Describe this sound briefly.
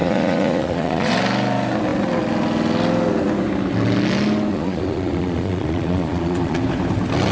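Tatra 805 truck's air-cooled V8 engine revving up and down over and over as it crawls over steep rough ground, with several sharp knocks through the engine note.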